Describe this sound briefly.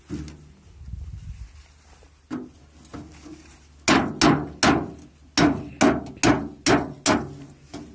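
Hammer striking a hatchet held against a sheet-metal oil tin, cutting the tin open: a few light knocks.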